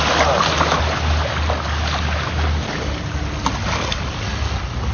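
Shallow water splashing and lapping, strongest in the first second, over a low wind rumble on the microphone.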